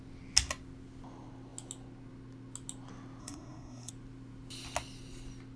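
Sparse keystrokes on a computer keyboard, about ten separate clicks, some in quick pairs, over a faint steady low hum.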